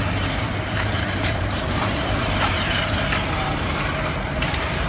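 Steady low vehicle-like rumble with a faint constant hum and a few light knocks.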